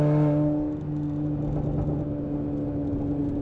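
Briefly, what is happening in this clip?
Resonator-deleted exhaust of a 2016 Chevy Cruze, heard from inside the cabin: the engine drones as it pulls with its pitch slowly rising.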